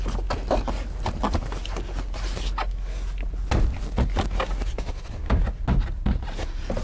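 Plastic seat-belt pillar trim on a 2001–2005 Honda Civic being pushed and knocked into place by hand: a string of sharp plastic knocks and thunks, the loudest about three and a half seconds in, with several more over the following few seconds.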